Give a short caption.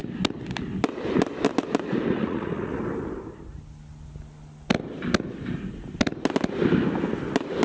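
Canister aerial firework shells bursting, with a rapid string of sharp pops and crackles. The crackling eases to a lull.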